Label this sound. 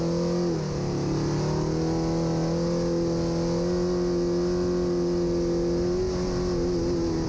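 race truck engine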